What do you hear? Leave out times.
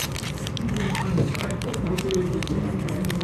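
Pokémon card booster pack's foil wrapper crinkling and being torn open by hand, with a run of small crackles and a few louder rips.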